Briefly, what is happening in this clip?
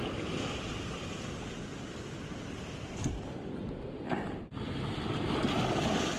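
Shallow sea water rushing and washing over a gravel beach and around a stuck truck's wheels, with wind buffeting the microphone.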